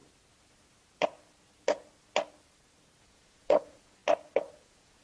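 Six computer mouse button clicks, unevenly spaced, the last two close together.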